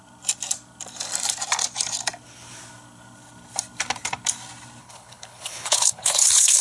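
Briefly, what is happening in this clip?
Hard plastic clicks, clacks and rattles of a Galoob Micro Machines Double Takes Boomtown playset being handled, its hinged sections and small pieces knocking together. The clatter comes irregularly.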